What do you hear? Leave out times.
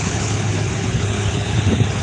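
Diesel engine of a Pakistan Railways HGMU-30 diesel-electric locomotive running as the train approaches, a steady low hum that slowly grows louder.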